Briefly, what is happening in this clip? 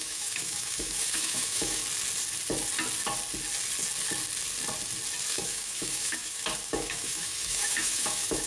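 Chopped onions, shallots and fennel seeds sizzling in oil in a stainless steel pan, with a steady high hiss, while a utensil stirring them scrapes and clicks irregularly against the pan.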